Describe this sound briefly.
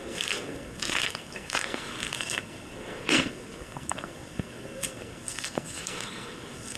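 Cheonhyehyang citrus being peeled by hand: soft tearing of the rind and pith pulling away from the juicy segments, with scattered sharp cracks as bits of peel break off.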